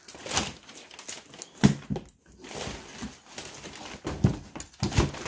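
Rustling of packing paper while a painted plastic front bumper cover is handled, with a few sharp knocks, the loudest about one and a half seconds in and two more near the end.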